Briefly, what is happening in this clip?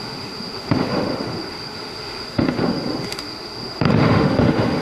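Aerial firework shells bursting at a distance.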